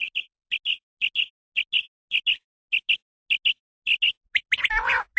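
Common quail calls played as a hunting lure: short two-note calls repeated about twice a second, then a quicker run with a harsher rasping note about five seconds in.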